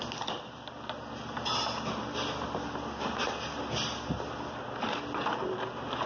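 Cardboard chocolate gift box being opened by hand: the sleeve pulled away and the flaps of the inner box lifted, giving scattered crackles, clicks and scrapes of the card, with a brief rustling stretch about one and a half seconds in.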